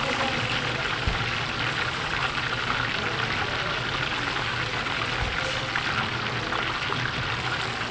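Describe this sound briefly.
Battered chicken pieces deep-frying in wire fry baskets in hot oil: a steady, dense sizzle and crackle of vigorously bubbling oil.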